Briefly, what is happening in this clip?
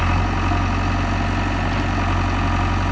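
JCB 3DX backhoe loader's diesel engine running steadily under hydraulic load as the backhoe digs.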